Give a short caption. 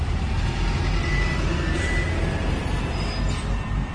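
City road traffic with coaches and a double-decker bus driving past close by, engines running and tyres on the road.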